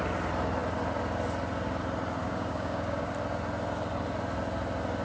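An engine running steadily at an even speed, a low hum that does not change.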